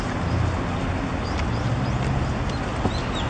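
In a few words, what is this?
bird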